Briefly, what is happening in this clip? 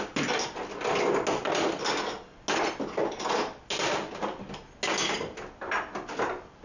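Plastic Lego bricks clicking and clattering in irregular bursts as a large Lego model is pulled apart by hand and the pieces are set down on the table.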